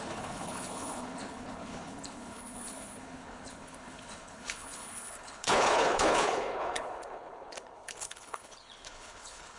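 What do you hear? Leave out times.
Handgun shots fired on an outdoor range, each ringing out briefly.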